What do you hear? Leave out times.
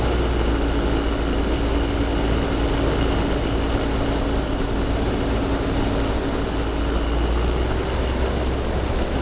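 Bass boat's outboard motor running at speed.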